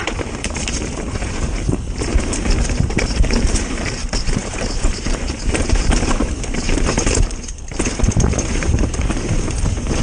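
Mountain bike descending a dirt singletrack at speed: a steady rush of tyre and wind noise, broken by frequent clattering knocks as the bike rattles over bumps, with a short lull a little after seven seconds in.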